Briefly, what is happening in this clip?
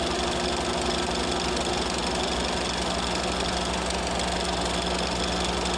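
A small machine running steadily, with a fast, even knocking and a constant hum that do not change.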